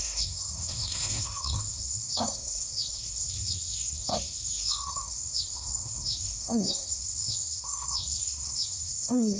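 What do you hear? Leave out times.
Outdoor ambience of a steady high insect drone with birds chirping rapidly and repeatedly.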